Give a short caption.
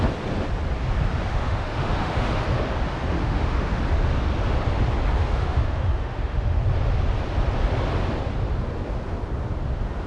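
Ocean surf washing onto the beach.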